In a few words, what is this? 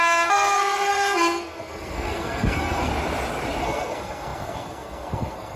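train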